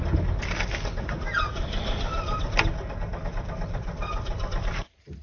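Farm tractor's diesel engine running with a steady, rapid chugging, with a few short bird chirps over it. The sound cuts off suddenly about five seconds in.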